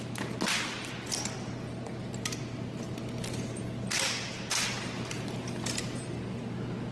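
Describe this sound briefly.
Rifle drill by a ceremonial guard drill team: an irregular series of sharp slaps and clacks as hands strike the rifles and the rifles are snapped through movements.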